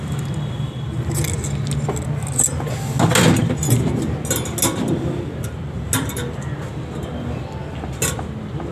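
Metal surgical instruments clinking and jangling in short, separate clicks, about half a dozen spread over several seconds.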